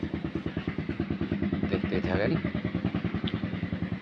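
A small engine running steadily nearby with a fast, even putter.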